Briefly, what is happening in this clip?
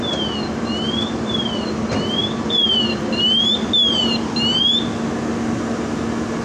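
Fire apparatus engine running steadily with a low hum.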